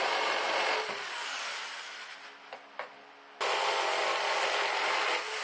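Electric jigsaw cutting a curve in half-inch plywood: the saw runs and winds down about a second in, two light clicks follow, then it cuts again for about two seconds before winding down once more.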